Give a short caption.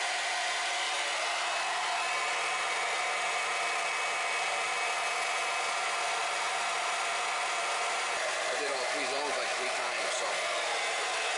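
Electric pump running steadily as it circulates the water and glycol antifreeze mix through hoses in a bucket to flush and fill a hydronic heating loop.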